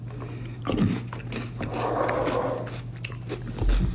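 A man chewing a mouthful of cereal, with small clicks of the spoon against the bowl, and a low thump near the end as the bowl is set on the table.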